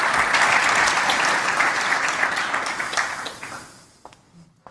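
Audience applauding, fading out about three and a half seconds in, followed by a few faint knocks.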